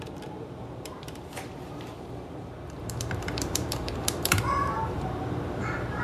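Light clicks and taps from a stainless steel trigger ice cream scoop, its lever working and its metal touching the glass, as a scoop of vanilla ice cream is released onto a glass of mango milkshake. The clicks cluster from about two and a half seconds in, with a few short rings, and two more come near the end.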